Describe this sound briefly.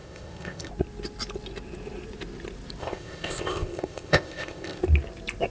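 Close-miked chewing of a mouthful of seblak, soft macaroni and kwetiau in sauce, with irregular short, sharp wet clicks of the mouth.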